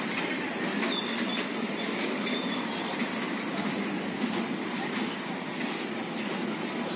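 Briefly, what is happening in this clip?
Steady rumble of a turning carousel platform carrying ride-on toy cars.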